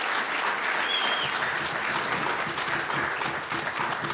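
Audience applauding steadily after a speaker's closing line.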